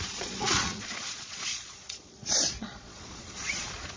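Rustling of tent fabric and gear as someone moves about and handles bags inside a small tent, with a short click just under a second in and a louder breathy swish about two and a half seconds in.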